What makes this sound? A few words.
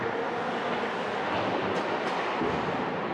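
arena ambience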